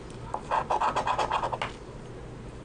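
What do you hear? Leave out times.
The edge of a fidget spinner scraping the latex coating off a paper lottery scratch-off ticket.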